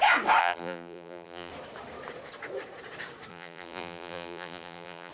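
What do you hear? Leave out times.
Puppies barking.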